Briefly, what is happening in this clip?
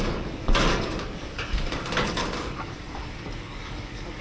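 Thumps, bangs and scraping of a metal dumpster and the junk inside it being climbed on and handled.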